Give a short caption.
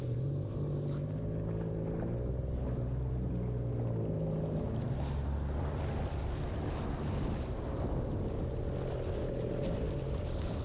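Jet ski engine running steadily while under way on the water, its pitch shifting up and down a few times, with splashing spray and wind on the microphone.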